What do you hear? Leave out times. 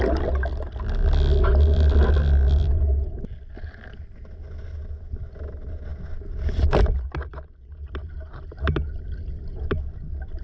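Water sloshing and gurgling around a waterproof action-camera housing on a speargun as it moves at and under the surface, with a steady low rumble and irregular knocks and scrapes against the housing.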